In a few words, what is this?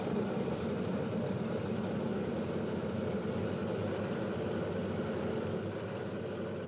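aircraft engine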